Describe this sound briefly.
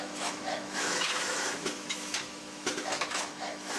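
Filotec auto-load CNC scoring machine for printed circuit boards running.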